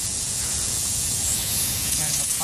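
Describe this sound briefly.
A steady hiss of air escaping from the punctured tyre through the nail hole, which is being reamed for a plug.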